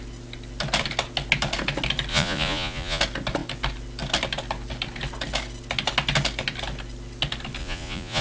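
Typing on a computer keyboard: quick runs of key clicks with brief pauses between them.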